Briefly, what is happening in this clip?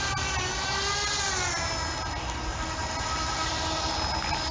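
Propeller spun by a 300-class 1600 kV "Blue Wonder" brushless motor, pushing a LEGO Technic buggy along.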